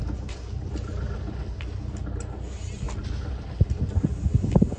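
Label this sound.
engine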